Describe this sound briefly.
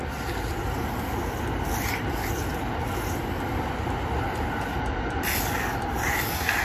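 Steel finishing trowel swishing and scraping across wet concrete in a few sweeping strokes, over a steady low rumble.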